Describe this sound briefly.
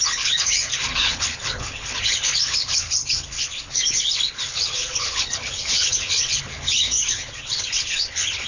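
Zebra finches chirping and twittering, a dense, steady high-pitched chatter.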